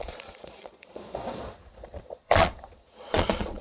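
Clear plastic compartment organizer box being handled and opened: a sharp plastic snap of its latches about two and a half seconds in, then a short cluster of lighter clicks and rattles as the lid comes up.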